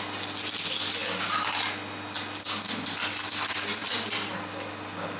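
Thin foil wrapper crinkling and crackling as it is peeled by hand off a chocolate surprise egg, in quick irregular crackles that ease off in the last second or so.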